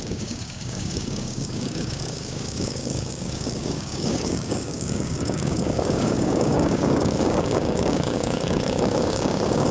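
Riding noise from a moving two-wheeler in traffic: wind buffeting the microphone over a low road and traffic rumble, growing louder about halfway through.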